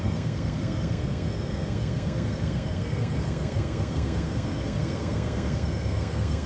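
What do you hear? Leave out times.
Light aircraft's engine and propeller droning steadily in cruise, heard from inside the cabin.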